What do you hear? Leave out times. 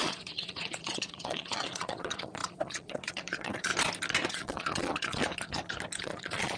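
A Shiba Inu crunching and chewing chicken feet close to the microphone: dense, irregular cracks and crunches of the bones, with no pause.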